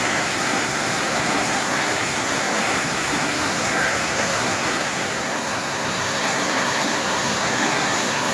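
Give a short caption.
Waterfall cascading over travertine rock steps: a steady, loud rush of falling water whose tone shifts slightly a few times, with one brief low thump late on.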